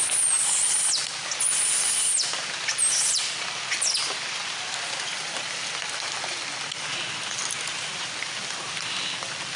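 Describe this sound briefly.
Outdoor ambience with high-pitched chirping calls from small wild creatures.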